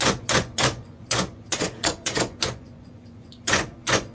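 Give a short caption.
IBM Selectric II Correcting electric typewriter being typed on: the golf-ball typeball strikes the paper in fast, sharp clatters.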